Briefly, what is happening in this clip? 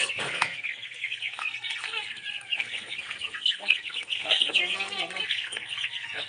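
A flock of Barred Plymouth Rock chickens at feed: hens clucking now and then over a constant dense high peeping of chicks.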